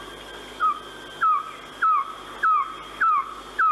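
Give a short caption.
Philippine trogon (Harpactes ardens) calling.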